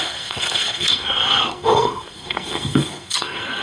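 Close-miked eating: wet chewing and mouth sounds, with a few sharp smacks about a second in and again a little past three seconds.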